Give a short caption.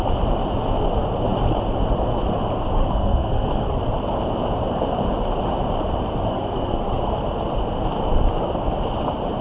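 Steady rushing noise of the Moira River's current flowing past a stone retaining wall in spring thaw, with a low, fluttering rumble of wind on the microphone. A faint steady high whine lies over it.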